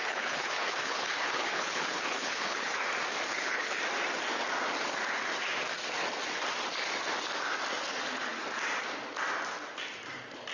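Audience applause: many people clapping together in a steady, loud ovation that dies away over the last second or so.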